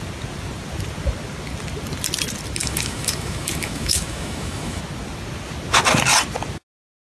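Light, sharp clicks of a multi-jointed hard-plastic fishing lure being flexed and turned in the hand, its body segments and treble hooks clicking, scattered from about two seconds in. Near the end, a short burst of crinkling from a clear plastic packaging sleeve being handled.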